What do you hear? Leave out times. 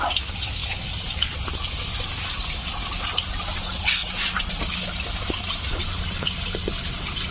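Steady rush of river water, with scattered small clicks and crackles from a twig campfire being lit and fed.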